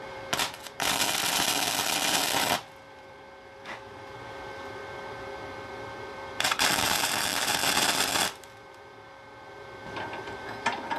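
Wire-feed welder arcing in two short bursts of about two seconds each, one starting about a second in and the other a little past halfway, as steel mount plates are welded to a sawmill frame.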